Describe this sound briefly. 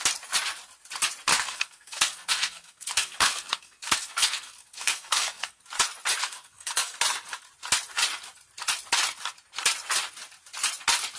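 Wooden handloom weaving Troso cloth: the shuttle and beater clack in a steady, fast rhythm, stroke after stroke.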